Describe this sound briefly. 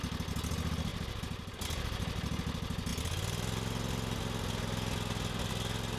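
Riding mower's 24 hp Briggs & Stratton V-twin engine running just after its head gasket replacement.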